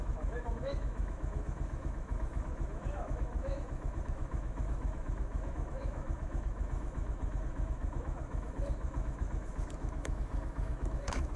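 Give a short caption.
Bajaj Pulsar 220F's single-cylinder engine idling steadily.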